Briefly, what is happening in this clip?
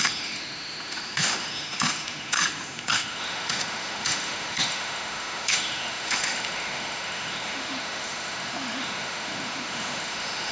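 Hoe chopping into dry, stony soil.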